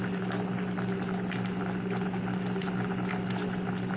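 Pot of ramen broth and noodles boiling on the stove, with scattered faint pops of bursting bubbles over a steady low hum.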